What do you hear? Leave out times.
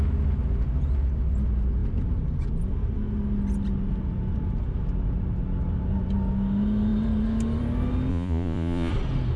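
Nissan RB20DET turbocharged 2.0-litre straight-six heard from inside the cabin of an R32 Skyline under hard driving. The revs climb and drop repeatedly as the car is run through the gears and corners.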